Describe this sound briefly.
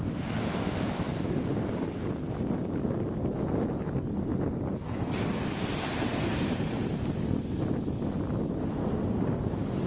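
Wind buffeting the microphone over small waves washing onto a sandy beach.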